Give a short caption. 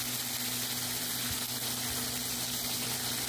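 Beef steak pieces sizzling steadily on a large flat griddle, over a steady low hum.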